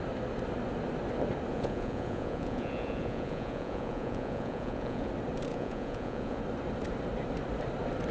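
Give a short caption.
Steady road and engine noise of a moving car heard from inside the cabin.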